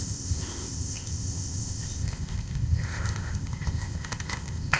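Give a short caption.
Lakeside ambience from a kayak: light water sloshing and a steady high insect hum, broken by a few sharp clicks.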